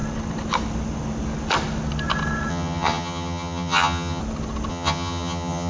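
A homemade cardboard-box joke-telling machine's mechanism clicking and clacking as it changes its card, about six irregular clicks with the loudest two about two and four seconds in. There is a brief squeak about two and a half seconds in, over a steady low hum.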